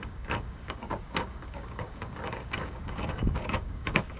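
Hand screwdriver driving a screw that fastens a metal rudder gudgeon to a plastic kayak hull: a run of small irregular clicks and scrapes as the screw is turned in.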